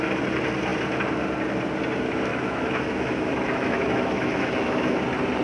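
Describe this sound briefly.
A boat's engine running steadily, a low droning hum with a constant rush of noise over it.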